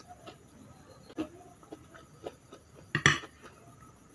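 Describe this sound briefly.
Metal fork and spoon clinking and scraping on a plate of chow mein noodles, in scattered separate clicks.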